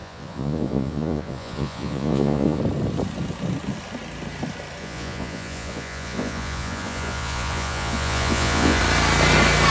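Engine of a Toro GrandStand MultiForce stand-on machine running as it plows wet snow, getting steadily louder as it comes closer, its steady engine hum clear from about halfway in.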